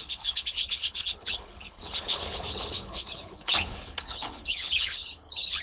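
A flock of budgerigars chirping rapidly and continuously, with wings flapping as the birds scatter from a catching net. A single knock sounds about midway through.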